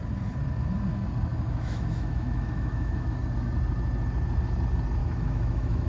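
Volkswagen Golf GTD (sixth generation) 2.0-litre turbodiesel engine idling steadily. A faint steady high whine joins about two seconds in.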